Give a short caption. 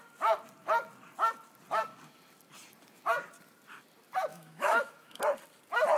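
A dog barking at a decoy in quick runs of two to five barks, with short pauses between the runs.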